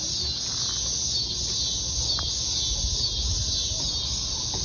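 Steady, high-pitched chorus of chirping insects over a low background rumble.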